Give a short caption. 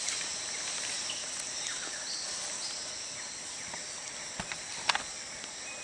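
Outdoor ambience dominated by a steady, high-pitched insect drone, with scattered sharp clicks and rustles.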